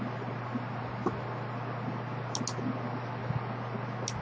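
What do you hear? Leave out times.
Computer mouse button clicks.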